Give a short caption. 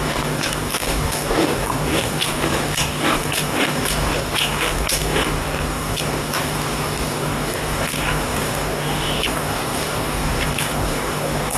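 Close-up eating sounds of a person eating rice mixed with chicken curry gravy by hand: wet chewing, lip smacks and fingers working the rice on a metal plate, heard as a run of short sharp clicks and smacks. A faint steady hum lies underneath.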